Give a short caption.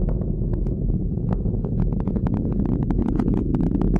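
Falcon 9 rocket's nine Merlin first-stage engines heard from the ground.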